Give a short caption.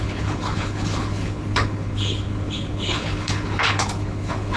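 A carrom striker being handled on a wooden carrom board: a few scattered sharp wooden clicks and taps.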